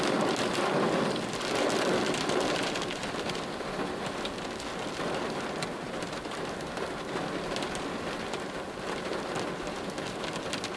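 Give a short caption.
Steady rain falling on a car windshield, heard from inside the car, swelling louder a few times.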